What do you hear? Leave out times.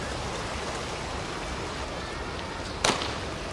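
Steady hiss of water, from the shallow river flowing and falling rain.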